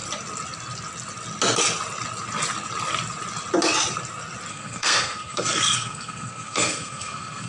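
A cooking spoon stirring pork and long green chilies through a thick coconut-milk sauce in a stainless steel pan, knocking against the pan four times, with a faint steady hiss from the simmering sauce between.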